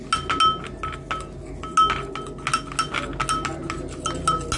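A spoon clinking repeatedly against a bowl while stirring yogurt and honey together, irregular ringing taps about three or four a second.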